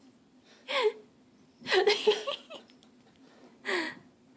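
A person laughing in three short bursts of giggling, the middle one a run of quick chuckles.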